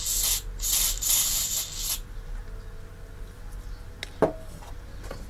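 Aerosol spray lubricant hissing through a straw nozzle in three short bursts into the front bearing of a fan motor's shaft, followed a couple of seconds later by a single click.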